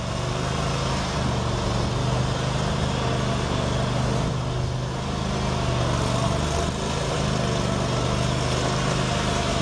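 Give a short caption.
Kohler Pro 725cc two-cylinder gas engine of a Toro Z Master 5000 series zero-turn lawn mower running steadily.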